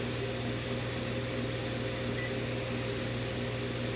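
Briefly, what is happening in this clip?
Steady low hum throughout.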